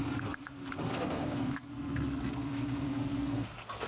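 A boat's motor runs with a steady hum, dropping out briefly twice and stopping near the end. Water splashes and knocks against the hull and net frame.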